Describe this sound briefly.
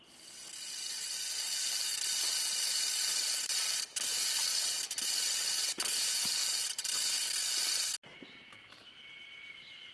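Chain block being hauled on to hoist a tree root: fast, continuous rattling and clicking of the hand chain and ratchet pawl.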